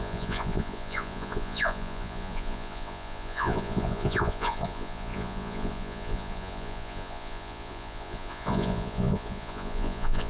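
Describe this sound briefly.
Water and bubble noise heard underwater.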